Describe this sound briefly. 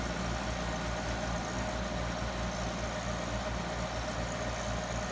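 Compact tractor's diesel engine running steadily under load, driving a mini round baler off its 540 PTO as the baler picks up and rolls hay. A steady hum with a constant machine whine over it.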